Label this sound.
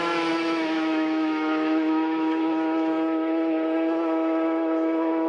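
motorcycle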